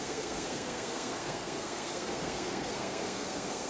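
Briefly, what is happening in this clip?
Seibu 10000 series limited express electric train running slowly through a station platform, with a steady rumble and hum.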